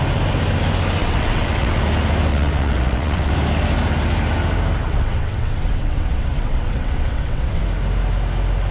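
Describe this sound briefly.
Semi truck's diesel engine running steadily at a low, even idle.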